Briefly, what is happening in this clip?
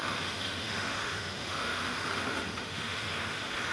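Percussive massage gun running, its head hammering rapidly against the leg around the knee. The motor's steady buzz swells and fades a little as the gun is pressed in and moved.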